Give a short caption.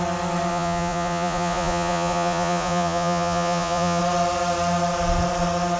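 DJI Phantom 3 Professional quadcopter hovering and drifting slowly a few feet above the ground, its four propellers giving a steady, pitched buzzing hum.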